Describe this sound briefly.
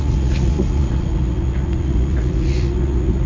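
Inside the carriage of an ES2G Lastochka electric train on the move: a steady low rumble of wheels on rail, with a hum slowly rising in pitch and a scattered few clicks of the wheels over rail joints.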